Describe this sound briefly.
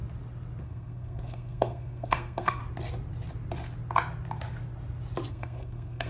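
A metal spoon scraping and tapping inside a plastic mixing bowl as crumbly dough is knocked out onto a wooden countertop.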